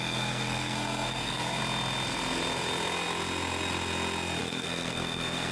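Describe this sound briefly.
Corded jigsaw running continuously as its blade cuts along a traced line through a thin white panel, with a steady high whine.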